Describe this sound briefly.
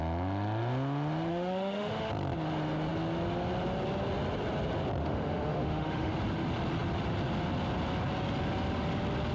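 Volvo S90 with a modified Y-pipe exhaust pulling away from a standstill.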